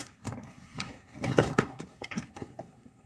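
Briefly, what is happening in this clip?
Metal sliding bolt and door being worked by hand: a series of irregular clicks, rattles and knocks.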